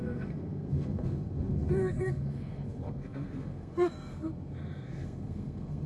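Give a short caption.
Steady low rumble of a car driving, heard from inside the cabin.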